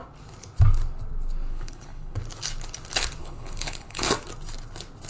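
A foil Panini Mosaic trading-card pack being torn open by hand, the wrapper crinkling in a run of sharp rips. There is a dull thump about half a second in, before the tearing.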